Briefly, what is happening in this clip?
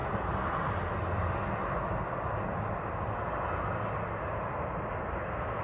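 Interstate highway traffic: a steady rush of tyre and engine noise.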